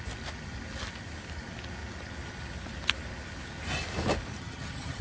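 A spade blade scraping into debris in a curb storm-drain inlet, a short scrape about four seconds in, after a brief click a second earlier. A steady low rumble lies underneath.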